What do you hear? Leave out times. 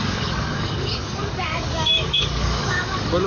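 Busy market-street traffic.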